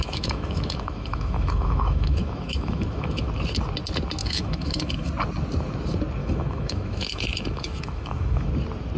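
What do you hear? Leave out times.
A cat crunching dry kibble, eating from a glass bowl. Sharp crunches come in irregular bursts of chewing with short pauses between them.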